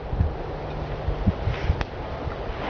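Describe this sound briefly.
Wooden sticks clicking and knocking against each other, with cord rustling, as bank line is wrapped around each stick to lash a stick table top to its frame.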